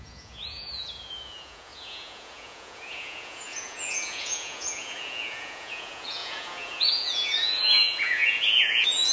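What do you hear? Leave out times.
Birds singing, a run of short whistled phrases over soft outdoor background noise.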